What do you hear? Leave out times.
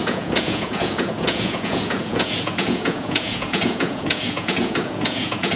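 Deutz MKH 260 single-cylinder four-stroke diesel stationary engine running, a steady rapid rhythm of clattering knocks over the engine's mechanical din.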